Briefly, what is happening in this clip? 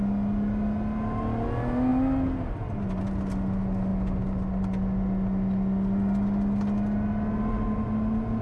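Lotus Exige 410's supercharged V6 engine heard from inside the cabin, driven hard on a track.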